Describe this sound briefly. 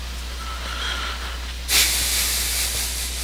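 A steady low electrical hum.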